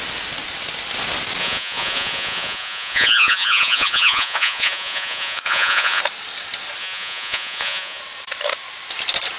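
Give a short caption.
Metal engine parts being handled and fitted by hand: a run of clinks, taps and scrapes.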